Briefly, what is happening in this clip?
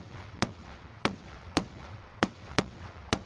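Daytime aerial fireworks: shells bursting overhead in a rapid series of sharp bangs.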